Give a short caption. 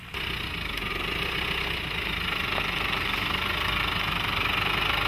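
Nissan Navara's 2.3-litre diesel engine running.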